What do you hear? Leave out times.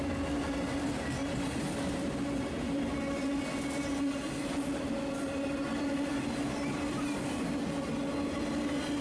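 Loaded autorack freight cars rolling steadily past at close range: continuous wheel-and-rail rumble and clatter with a steady droning tone underneath, unbroken and even in level throughout.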